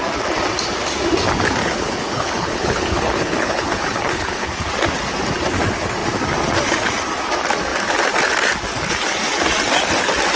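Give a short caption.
Skateboard wheels rolling over city pavement: a continuous rumble and hiss, with occasional sharp clacks as the board runs over cracks and bumps.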